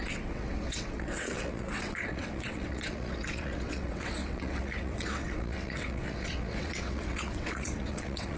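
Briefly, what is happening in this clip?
Close-up biting and chewing of whole shell-on shrimp in sauce: many short crunchy, wet clicks and smacks.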